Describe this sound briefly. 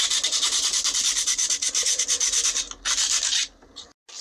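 A small piece of sandpaper rubbed by hand in quick back-and-forth strokes on a 3D-printed plastic part, cleaning up surface marks left by Dremel sparks. A short bout of strokes.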